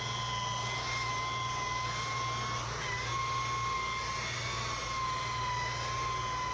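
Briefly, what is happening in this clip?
A steady high-pitched mechanical whine, like a motor or turbine running at speed.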